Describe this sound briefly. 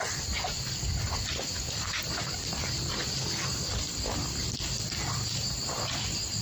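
Irregular footsteps and rustling through grass, over a faint steady chirring of night insects.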